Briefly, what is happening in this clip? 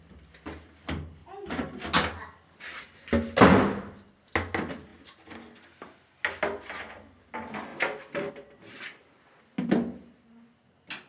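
Sheet-metal top cover of a Samsung front-loading washing machine being slid back and lifted off.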